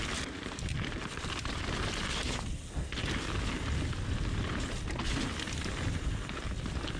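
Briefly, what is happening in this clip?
Mountain bike descending fast over dirt and gravel singletrack: tyres rumbling and crackling over the ground, with frequent knocks and rattles from the bike and steady wind noise on the chest-mounted camera's microphone.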